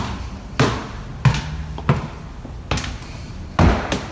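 Footsteps climbing a staircase with hard wood-look treads: about eight separate knocking steps, roughly one every two-thirds of a second, the heaviest one about a second before the end.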